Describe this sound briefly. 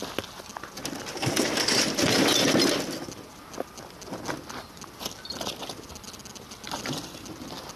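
Rustling and scraping in dry grass and brush, with plastic knocks and scrapes as the casing of an old CRT television is lifted, turned and tipped over by hand.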